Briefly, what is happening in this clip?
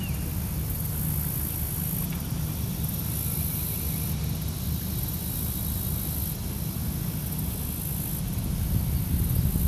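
Outdoor swamp ambience: a steady low rumble.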